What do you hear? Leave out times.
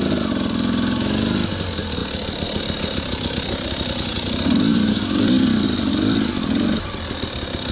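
Dirt bike engine being ridden over a rocky trail, its revs rising and falling with the throttle.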